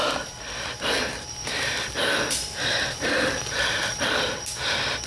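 A person breathing hard and fast close to the microphone, panting about two breaths a second.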